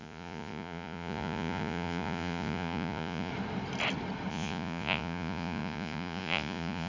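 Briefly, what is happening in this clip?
EMD GP38-2 diesel locomotive's 16-cylinder two-stroke engine running with a steady drone as it moves, its wheels clicking over rail joints, the clicks coming faster and faster as it picks up speed.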